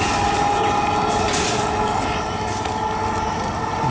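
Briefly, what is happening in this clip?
Electric multiple unit local train running past with a steady whine that slowly rises in pitch as it gathers speed, over a low rumble.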